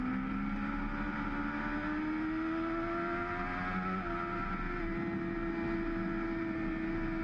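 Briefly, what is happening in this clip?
BMW S1000RR superbike's inline-four engine running hard on track, heard from on the bike with wind rushing past. The engine note holds fairly steady through a long corner.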